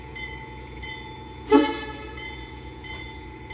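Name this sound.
train horn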